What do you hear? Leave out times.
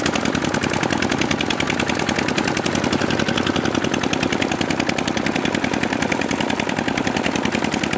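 Two-wheel walking tractor's single-cylinder diesel engine running steadily under load as it drags through wet paddy mud, a rapid, even chugging.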